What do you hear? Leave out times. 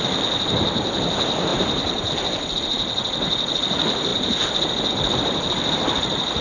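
Choppy sea surging and washing against a rocky shore, with wind buffeting the microphone.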